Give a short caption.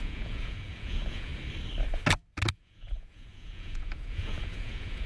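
Downhill mountain bike running fast down a dirt trail: tyre rumble over the ground and wind rushing over a helmet-mounted camera's microphone.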